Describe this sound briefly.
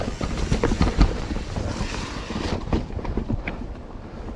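Mountain bike riding over rock: the tyres knock and crunch over stones while the bike rattles and clatters, with irregular sharp knocks all through.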